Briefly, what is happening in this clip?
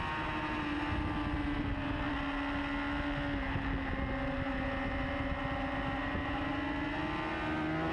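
BMW S1000RR's inline-four engine running at high revs under race load, its pitch rising and falling with throttle and gear changes.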